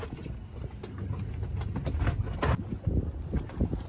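Low, steady wind and water rumble on a small fishing boat, with small clicks from handling the fish and tackle and one sharp knock about two and a half seconds in.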